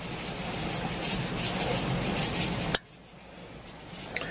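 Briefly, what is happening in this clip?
Salt being shaken from a small plastic salt bottle: a few small clicks of handling.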